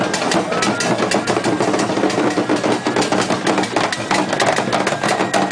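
Akan ceremonial drums, a pair of atumpan talking drums and tall fontomfrom drums, beaten in a fast, dense rhythm of many strokes.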